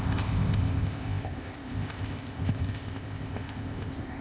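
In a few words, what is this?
vehicle engine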